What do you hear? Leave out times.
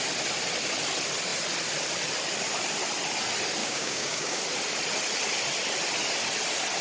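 Steady rushing of a small waterfall spilling over granite slabs into a rock pool.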